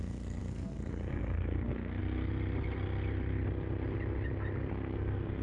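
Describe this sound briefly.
Stock garden tractor engine running flat out under heavy load while pulling a weight sled, a steady drone that holds one pitch.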